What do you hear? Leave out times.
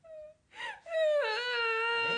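A person crying out loud: a few short sobbing gasps.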